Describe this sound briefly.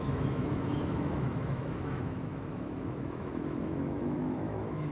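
Busy road traffic with truck, bus and car engines running and pitch rising and falling as vehicles pass.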